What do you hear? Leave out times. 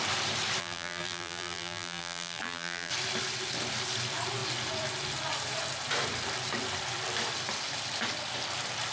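Chicken, baby corn and peppers simmering in a thin sauce in a non-stick wok, with a steady sizzle and bubble, while a wooden spatula stirs through them. There are a few sharp knocks of the spatula against the pan.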